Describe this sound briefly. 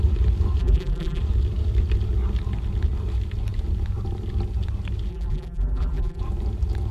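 V-Zug Adora N dishwasher running its wash cycle, heard from inside the foam-filled tub as a steady low rumble of pump and spraying water.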